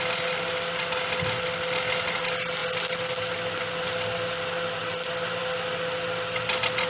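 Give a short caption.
Egg frying in a bell pepper ring in a nonstick pan: a faint, steady sizzle over a constant hum, with a few light clicks and taps of a silicone spatula against the pan.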